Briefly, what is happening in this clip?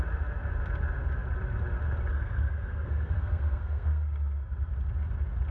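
Drag race car slowing under its parachutes after a run: heavy wind rumble on the onboard microphone and the engine and driveline running, with several whines falling slowly in pitch as the speed drops.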